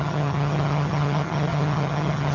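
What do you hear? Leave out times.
KiHa 47 diesel railcar's engine idling at a standstill, a loud, steady hum that does not change.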